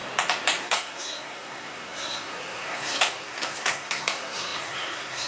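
House sparrow pecking at its reflection in a mirror: clusters of sharp taps, four about half a second in and another run of about six from three to four and a half seconds in, with a few faint short chirps between them.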